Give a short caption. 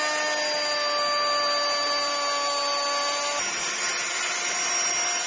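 Electric plunge router running at high speed while cutting along the curved edge of a hardwood door arch, its whine dipping and recovering in pitch a few times as the bit takes more or less wood.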